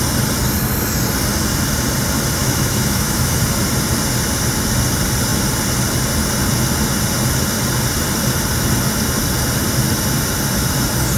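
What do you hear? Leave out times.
Hot air rework station blowing a steady hiss onto an iPad's TriStar charging chip, reflowing the solder under the newly placed chip.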